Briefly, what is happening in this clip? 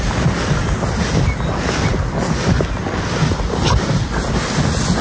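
Footsteps swishing through tall meadow grass at a steady walking pace.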